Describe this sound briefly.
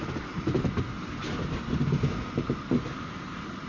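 Footsteps in deep snow.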